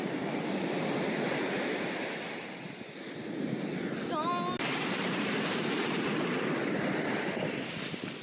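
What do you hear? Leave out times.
Ocean surf washing in over the sand, a steady rushing that swells and ebbs, with wind on the microphone.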